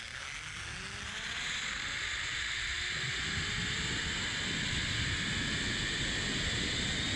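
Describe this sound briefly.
Zipline trolley pulleys running along the steel cable, a whine over rushing wind on the microphone.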